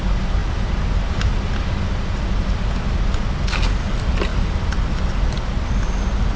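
A steady low rumble throughout, with a few light metallic clicks about three and a half seconds in as small engine parts are handled on a stripped-down motorcycle crankcase.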